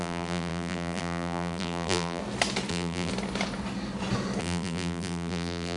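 Salt cod pieces cooking in olive oil in a frying pan, the oil crackling with irregular small pops and ticks over a steady low hum. These are the gentle pops of cod confited for bacalao al pil pil, the popping the dish is named after.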